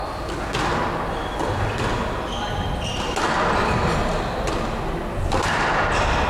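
Squash ball struck by rackets and hitting the court walls during a rally: sharp smacks a couple of seconds apart, each ringing on in the hall, the loudest in the second half.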